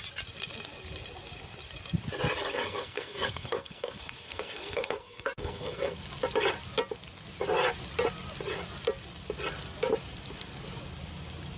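Chopped garlic sizzling in hot soybean oil in a nonstick frying pan, with a metal spatula scraping and tapping against the pan as it is stirred. The stirring strokes stop about nine and a half seconds in, leaving a steady sizzle.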